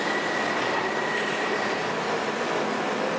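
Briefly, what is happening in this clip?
London Underground 1973 stock tube train noise in an underground station: a loud, steady rumble with high squealing that starts suddenly.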